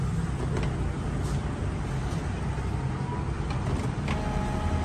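Steady low rumble of road traffic with a few faint clicks; about four seconds in, a steady whine of several tones sets in.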